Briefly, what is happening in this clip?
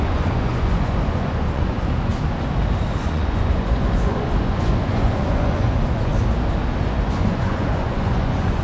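Steady rumble of road traffic on a busy city street, with no single vehicle standing out.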